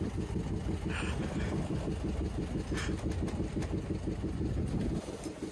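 Albin Vega sailboat's engine running with a steady rapid pulse, roughly ten beats a second, growing quieter about four and a half seconds in.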